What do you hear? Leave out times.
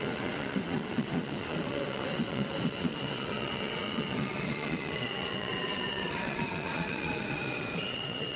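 New York City Subway R160 train pulling in and braking to a stop: its wheels rumble and clatter over the rails, and the traction motors' whine falls in pitch as it slows.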